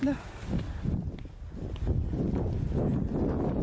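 Uneven low rumble of wind and handling noise on a handheld camera's microphone while walking outdoors, with a few faint footsteps.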